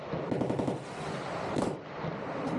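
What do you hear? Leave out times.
Gunfire on a shooting range: loud single shots mixed with short bursts of rapid automatic fire, from more than one gun.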